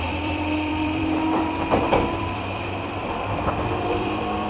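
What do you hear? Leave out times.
205 series electric train heard from inside the passenger car, running and picking up speed: its traction motors and gears whine in several tones that climb slowly in pitch over the low rumble of the wheels on the rails. A few sharp knocks come from the wheels over rail joints.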